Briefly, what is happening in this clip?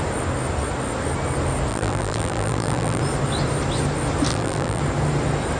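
Riverbank ambience: a continuous high, rapidly pulsing insect trill over a steady low rumble and hiss, with a few faint clicks.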